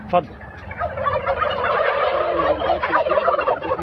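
A flock of white domestic turkey toms gobbling together, a loud, dense chorus of overlapping gobbles that breaks out about half a second in and keeps going.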